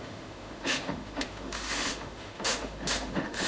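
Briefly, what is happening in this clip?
Screwdriver working on a plastic bumper indicator light.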